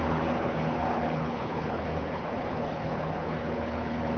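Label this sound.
engine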